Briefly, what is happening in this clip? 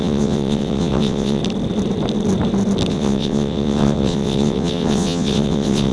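Steady wind rushing over the microphone of a camera mounted on a road bike moving at speed, with tyre noise on the asphalt and many small clicks and rattles from the bike over the road surface.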